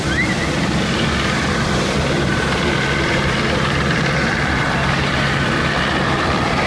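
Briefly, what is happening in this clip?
Steady low drone of a tug's diesel engines, with water churning and rushing alongside the hull.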